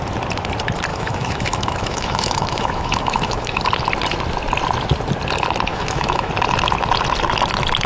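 Liquid poured in a thin stream from a small carton into a steel pot sitting in a campfire's coals, growing louder as the pot fills. A campfire crackles with scattered sharp clicks underneath.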